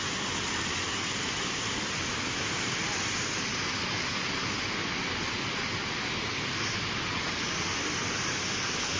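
Water rushing steadily over a concrete weir and gushing out through openings in its wall.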